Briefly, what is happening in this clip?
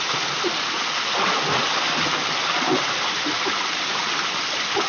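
Stream and small waterfall running steadily, with scattered small splashes and water plinks as someone wades and grapples in the pool.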